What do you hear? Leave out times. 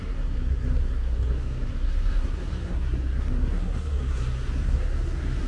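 City street ambience: a low, steady rumble with no distinct events.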